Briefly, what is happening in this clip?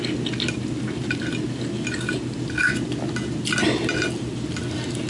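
Close-mic chewing of soft food, with a few sharp clicks and scrapes of a fork against a plate as the last rice is gathered.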